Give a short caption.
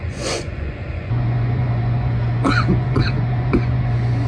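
A person coughing again and again from bong smoke, in short sudden coughs that sometimes come in quick clusters, with throat clearing.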